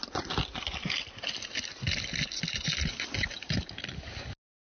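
Close, irregular crunching and rustling from a skier's outdoor clothing and gear in the snow, which cuts off suddenly near the end.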